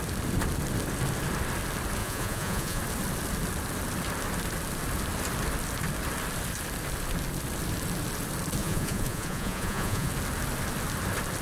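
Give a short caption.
Heavy thunderstorm rain pouring onto a paved road, with a low rumble that swells and fades and a few sharp knocks.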